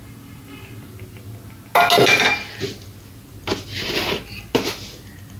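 A stainless steel bowl clattering as it is set down on the counter about two seconds in, ringing briefly. Softer kitchen handling noise and a single sharp click follow.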